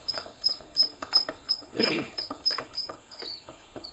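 A hand screwdriver working the terminal screws of a main switch: irregular small clicks and knocks of the tip in the screw heads, with a longer scrape about two seconds in. Behind it, a short high chirp repeats about three times a second and stops near the end.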